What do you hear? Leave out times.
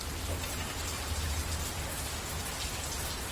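Steady rain falling.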